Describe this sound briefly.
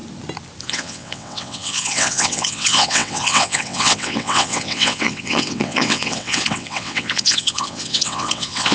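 Kitchen scissors snipping through grilled pork belly.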